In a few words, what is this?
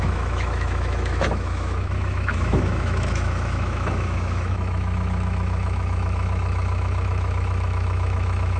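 diesel engine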